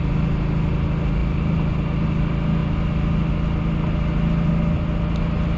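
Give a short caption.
An engine running steadily at a constant speed.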